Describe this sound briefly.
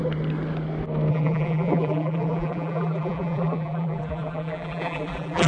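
Water splashing against a towed inflatable.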